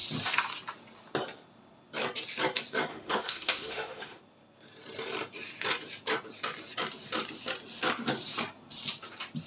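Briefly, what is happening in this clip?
Scissors cutting through paper pattern, a run of quick snips with the paper rustling and crinkling, broken by a few short pauses.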